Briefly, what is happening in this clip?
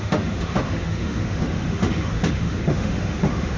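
A steady, low engine rumble from heavy machinery.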